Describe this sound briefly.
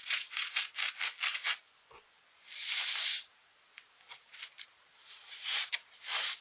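Kinetic sand crunching and rustling under fingertips as it is pressed and scraped into a plastic cookie cutter.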